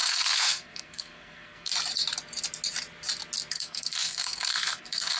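Foil wrapper of a Panini Chronicles football card pack crinkling and tearing open. It comes in crackly bursts: one at the start, then a run of quick crackles from about two seconds in.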